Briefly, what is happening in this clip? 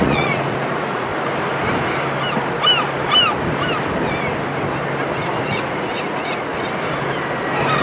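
A flock of large gulls (goélands) calling around a fishing boat, short, harsh overlapping calls in bursts.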